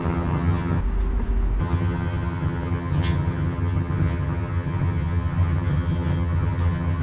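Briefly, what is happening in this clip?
MAZ-103 city bus running, a steady low rumble of engine and road noise heard inside the passenger cabin.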